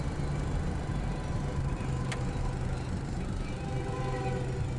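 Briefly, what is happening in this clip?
Air horn of a Union Pacific GE C44ACM locomotive blowing for a grade crossing.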